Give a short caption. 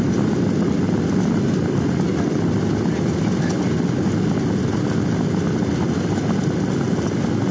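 Jet airliner's engines and airflow heard from inside the cabin as a steady low rumble while the plane taxis.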